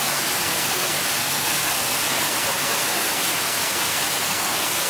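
Spa pool water cascades pouring from overhead spouts and splashing into churning pool water: a loud, steady rush.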